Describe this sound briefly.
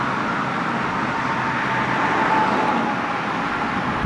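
Steady outdoor ambience of road traffic noise, with a faint high tone that slowly drops in pitch.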